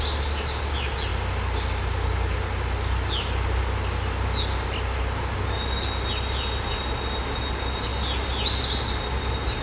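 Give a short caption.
Songbirds singing.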